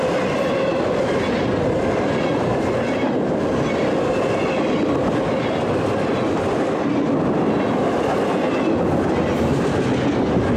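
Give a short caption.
Double-stack intermodal freight train's container well cars passing close by at speed: a loud, steady rumble of steel wheels on the rails with a regular clatter of wheels over the track.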